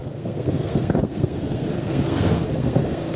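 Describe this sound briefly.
Yamaha motorcycle engine running steadily while riding, with wind rushing over the microphone.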